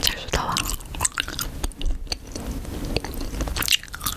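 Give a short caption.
Gum being chewed right up against a recorder's microphone: a continuous run of irregular mouth clicks and smacks.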